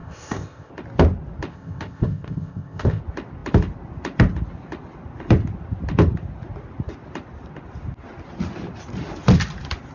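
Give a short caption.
Snow boot stomping again and again on a pocket knife lying on a snow-covered wooden deck.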